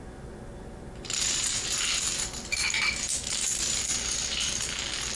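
A chain of dominoes toppling one after another onto a wooden floor: a rapid clatter of clicks that starts about a second in and runs for about four seconds. It ends with one sharp, loud click, then stops.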